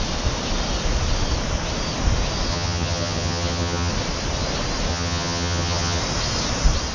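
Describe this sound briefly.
Outdoor forest ambience: a steady rushing hiss of wind in the trees and a river just below.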